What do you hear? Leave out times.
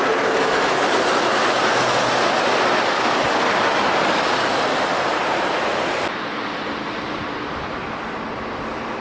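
Road traffic: articulated lorries running past, a dense rush of engine and tyre noise.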